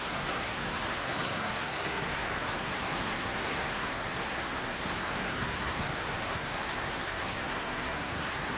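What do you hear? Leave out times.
Steady rain falling, an even hiss of drops on a surface with no let-up.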